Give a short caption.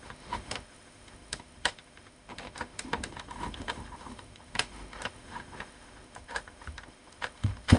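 Manual die-cutting machine being hand-cranked, rolling a die and felt between cutting plates through its rollers.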